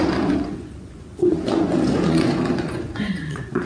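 Low, unclear voice sounds that come and go, with a sharp knock about one and a half seconds in and a smaller click near the end.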